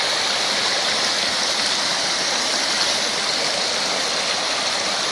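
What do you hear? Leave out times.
Small woodland brook running over stones: a steady splashing water noise.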